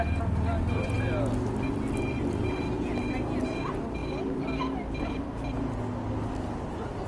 Soundscapes > Urban
crossroad bips in Sophia
Croassroad in Sophia, Bulgaria. Crossroad in Sophia focus on the bip sound for pedestrians. Cars are passing bye next to us, traffic.
voices, people, field-recording, ambience, cars, traffic, city, crossroad, pedestrians, Sophia, ambiance, Bulgaria, bip, street